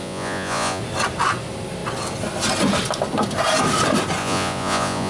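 Fuel line rubbing and scraping against the car's underbody as it is fed up and routed by hand, in irregular strokes with a few louder ones around the middle.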